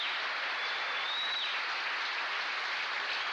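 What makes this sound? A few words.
applause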